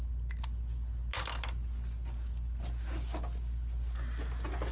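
A sharp clack of a small hard object knocked or set down on the workbench a little over a second in, followed by a few lighter clicks and some rustling handling noise, over a steady low hum.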